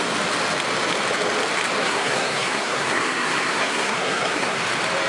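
Model freight train running on the layout track: a steady, even rushing noise of wheels rolling on rails.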